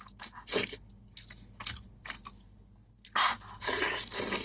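Close-miked wet chewing and biting of braised pork knuckle: scattered short crackly smacks, then a longer, louder stretch about three and a half seconds in as a mouthful of skin and meat is bitten off the bone.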